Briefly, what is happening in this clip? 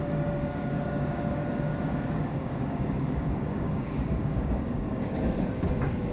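Tobu set 9152, a GTO-VVVF electric train, running through a subway tunnel and heard from inside the car: a steady rumble of wheels on rail, with faint steady tones coming and going.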